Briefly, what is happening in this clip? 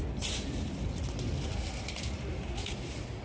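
A stick broom sweeping brick paving.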